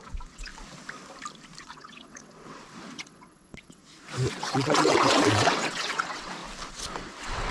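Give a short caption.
Canoe paddle working the lake water.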